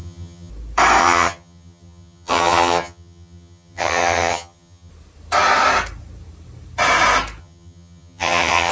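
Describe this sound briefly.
A Marantz Cinema 50 AV receiver's level-check test tone.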